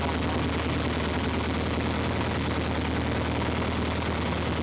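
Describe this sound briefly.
Cessna 150M's Continental O-200 four-cylinder engine idling at low power through the landing rollout and taxi, heard inside the cabin. A steady, even drone.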